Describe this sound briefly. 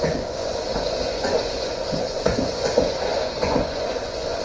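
Chopped vegetables sizzling quietly in a frying pan as a wooden spoon stirs them, with occasional light scrapes and taps of the spoon on the pan.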